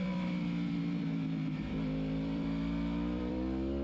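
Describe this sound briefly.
Sport motorcycle engine at track speed, its pitch climbing under acceleration and dropping sharply at each gear change.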